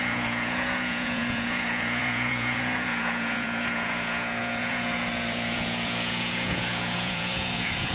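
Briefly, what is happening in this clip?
Leaf blower running steadily at full power, blowing broken sheets of ice across asphalt.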